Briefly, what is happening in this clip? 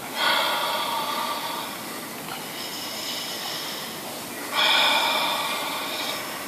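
A person breathing slowly and deeply while holding a wall sit.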